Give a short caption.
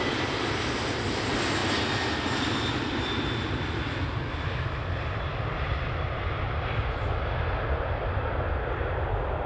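Boeing 767-300F freighter's twin GE CF6-80C2 turbofans spooling up to takeoff thrust for the takeoff roll.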